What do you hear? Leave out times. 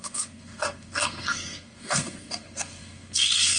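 Airbrush spraying paint in bursts of steady hiss.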